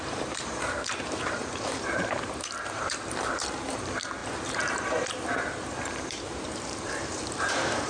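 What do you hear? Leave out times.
Close-miked crunching and chewing of crispy bánh xèo (Vietnamese rice-flour pancake).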